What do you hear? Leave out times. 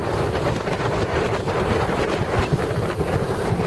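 Wind buffeting the microphone over steady road noise from a moving car: a continuous rushing with an uneven low rumble.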